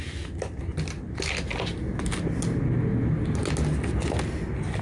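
Handling noise: a few light clicks and knocks, scattered irregularly, over a low rumble that swells in the middle and fades again.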